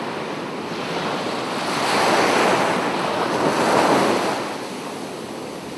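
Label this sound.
ambient noise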